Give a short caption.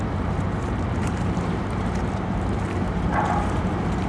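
Harbour tug's diesel engines running at low speed: a steady low drone with a few humming tones that swell and fade slowly, with wind on the microphone.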